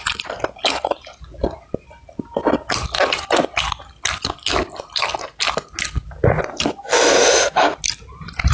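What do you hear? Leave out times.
Close-miked chewing of a mouthful of food, with many short, crisp crunches and wet mouth clicks.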